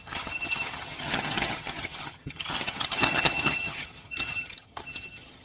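Plastic shopping bags handled and crinkled by hand while items are taken out: continuous rustling and crackling of thin plastic. A faint high tone comes and goes several times.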